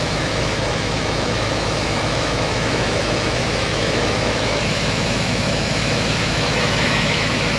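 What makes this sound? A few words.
noise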